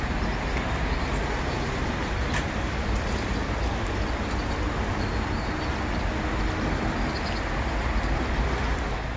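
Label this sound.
ambient noise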